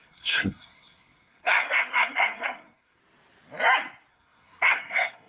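Dog barking in short sharp barks: one bark, then a quick run of several barks about one and a half seconds in, then a few more single barks near the end.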